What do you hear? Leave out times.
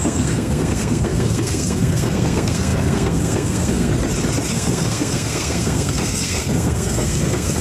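Container freight train's flatcars rolling past close by, the wheels rumbling and clacking over the rail joints, with thin high wheel squeals now and then.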